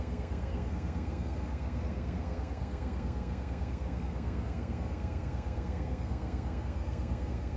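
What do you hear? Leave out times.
Steady low mechanical hum with two faint constant tones above it, unchanging throughout.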